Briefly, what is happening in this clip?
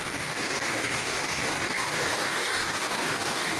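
Shallow rocky stream flowing steadily over stones.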